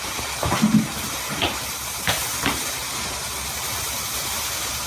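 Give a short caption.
Black snake firework burning with a faint steady hiss, broken by a few sharp crackles.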